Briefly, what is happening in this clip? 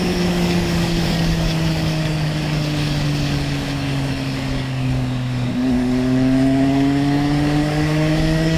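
Triumph Street Triple 675R's 675 cc inline three-cylinder engine under way, its pitch climbing under throttle with a sharp drop at each upshift, several times.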